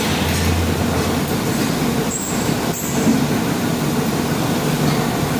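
Rotary dairy milking platform running: a steady, continuous mechanical noise.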